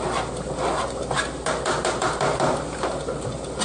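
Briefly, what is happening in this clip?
Kitchen utensil clatter: a serving spoon scraping and tapping chopped vegetables off a cutting board into a pot.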